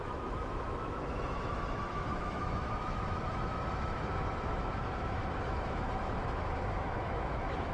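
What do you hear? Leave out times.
Electric motorbike riding at speed: heavy wind rush on the camera microphone with a motor whine that rises slowly in pitch as the bike accelerates.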